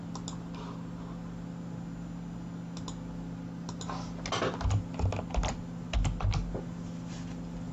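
Computer keyboard typing: a quick run of about ten keystrokes between about four and six and a half seconds in, entering a dimension value in CAD software, over a faint steady hum.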